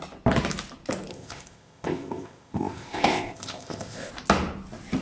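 Large cardboard box being handled and opened: a series of dull thumps and scrapes, about six, as the taped lid is pulled open.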